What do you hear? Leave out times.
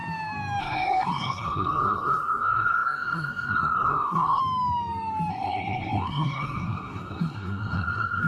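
Fire truck siren, loud and close.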